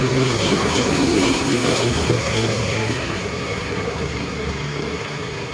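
Pressure washer running steadily: a low machine hum under the hiss of the water jet spraying into a pickup's engine bay.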